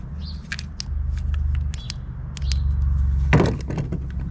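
Hand tools being handled and set down: scattered light clicks and clinks, with one louder knock near the end. Under them runs a low rumble that swells twice.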